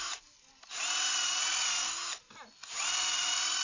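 Cordless drill boring holes through a wooden slat in short runs: one run stops just after the start, then it runs twice more for about a second and a half each, its whine rising briefly as each run starts and then holding steady.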